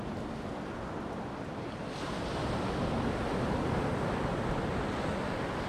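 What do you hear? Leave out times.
Rough sea surf breaking on a sandy beach, with strong wind buffeting the microphone.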